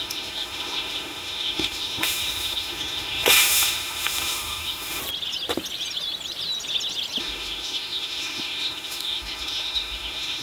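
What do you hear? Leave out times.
Outdoor background of many small birds chirping steadily, broken by a few sharp knocks.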